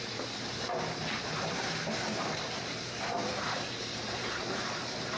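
Steady hiss of water running into a kitchen sink, with a few light knocks and clinks of things being handled in it.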